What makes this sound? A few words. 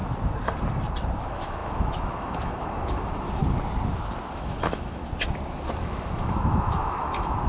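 wind noise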